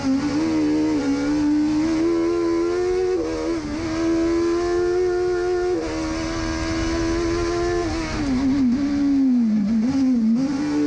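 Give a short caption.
Speedcar GTR race car's engine revving hard through a twisty course, heard from inside the cockpit.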